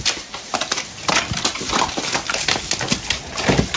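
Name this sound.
horse hooves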